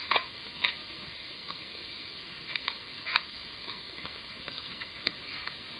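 Near-quiet room with a few faint, irregular clicks and ticks from two dogs: an adult dog gnawing on a chew and a puppy tugging at a fleece blanket on a tiled floor.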